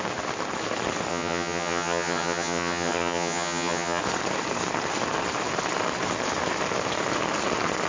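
Steady rain falling on wet paving and puddles, an even patter of many drops.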